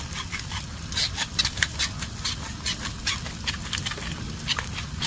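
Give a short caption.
Sausage and meat frying on a camp cooker, sizzling with a steady crackle of spattering fat.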